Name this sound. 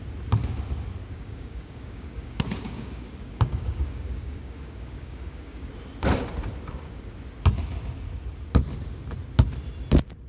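basketball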